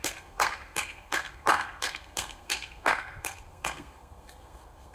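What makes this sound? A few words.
clapping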